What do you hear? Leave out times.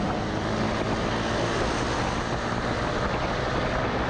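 Honda Scoopy 110's single-cylinder four-stroke engine running under way.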